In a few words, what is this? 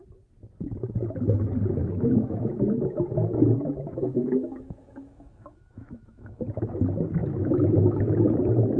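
underwater noise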